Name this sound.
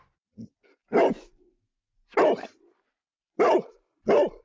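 dog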